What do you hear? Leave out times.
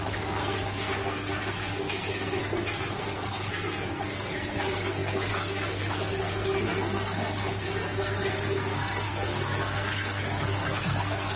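Tap water pouring in a steady stream into the steel bowl of a dough mixer, over a steady low electric hum, with a few light knocks.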